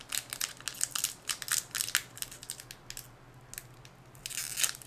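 Small snack wrapper crinkling and tearing open in the hands: a dense run of sharp crackles for about two seconds, a quieter pause, then a longer crackle near the end that finishes with a sharp snap.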